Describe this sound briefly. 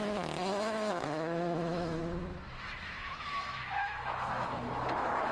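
Rally car engines revving hard on gravel stages, one car after another, the engine pitch repeatedly climbing and dropping with gear changes and lifts. Loose gravel and tyre noise lie under the engines.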